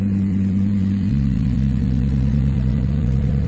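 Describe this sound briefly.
Lamborghini Huracán's 5.2-litre V10 running at a steady, even engine note.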